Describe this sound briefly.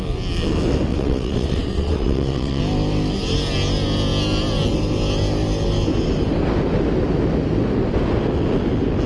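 Yamaha Grizzly 700 quad's single-cylinder engine under way, revving up and easing off again and again as it climbs and runs through soft sand.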